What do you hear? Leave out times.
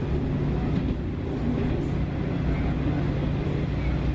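JR Shikoku KiHa 40 diesel railcar running, heard inside the passenger cabin: a steady low engine and rolling noise.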